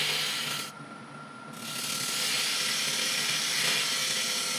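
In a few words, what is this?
wood lathe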